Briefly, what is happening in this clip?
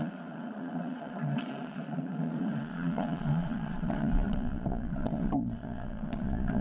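Ice hockey play on a rink: skate blades scraping the ice and scattered sharp clicks of sticks and puck over a steady noise.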